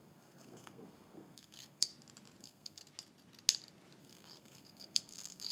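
Small scissors snipping a strip of fabric, then a spool of thread handled and thread drawn off it: a few sharp clicks with light rustling, the loudest click a little under three and a half seconds in.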